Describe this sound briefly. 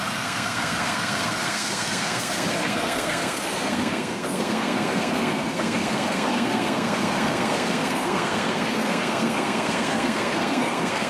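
Diesel locomotive and passenger coaches of the Maitree Express passing at close range, the wheels running loudly over the rails.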